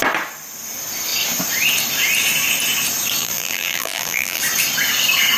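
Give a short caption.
Insects chirring steadily in high, even tones.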